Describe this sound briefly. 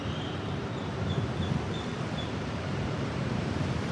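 Street traffic noise: motorcycles and other vehicles passing, a steady rumbling hiss that slowly grows louder.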